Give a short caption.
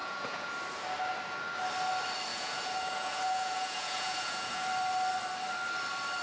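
JR Freight Class EF66 electric locomotive running light, its wheels giving a steady high-pitched squeal of several tones together.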